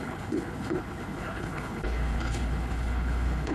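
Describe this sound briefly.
Plastic clicks and knocks of a Simplus 3-in-1 blender's parts being handled: bowls and the blender jug lifted off, fitted onto the motor base and set down on a table.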